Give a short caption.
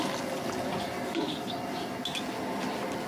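Noodles cooking in a pot of bubbling water and being lifted out in a wire strainer, with water sloshing and running off.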